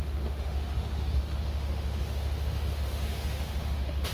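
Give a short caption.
2012 Ford F-150's 5.0-litre V8 running at a steady idle.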